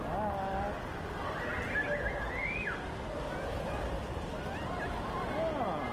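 Steady hiss of splash-pad water jets spraying from a fountain toy, with voices calling out over it, one rising high about two seconds in.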